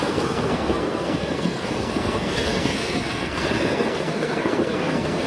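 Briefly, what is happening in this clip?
Freight cars (covered hoppers, tank cars and boxcars) rolling past at speed, steel wheels clacking over the rail joints with a steady rumble. A thin squealing tone from the wheels comes and goes.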